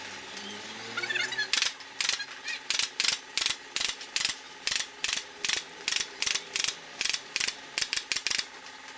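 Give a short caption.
Pneumatic nail gun firing shot after shot into a bamboo bench frame.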